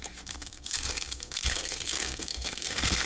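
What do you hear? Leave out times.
Foil trading-card pack wrappers being torn open and crinkled by hand, in irregular crackling bursts of tearing and rustling.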